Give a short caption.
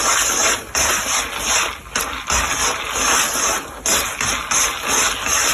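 Egg-and-cheese carbonara sauce sizzling and bubbling in a nonstick frying pan while spaghetti is stirred through it, with light scraping of the utensils on the pan. The sizzle drops away briefly several times.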